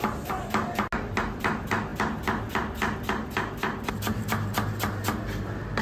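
Knife chopping vegetables and herbs on a cutting board: a steady run of sharp knocks, about four a second, stopping shortly before the end.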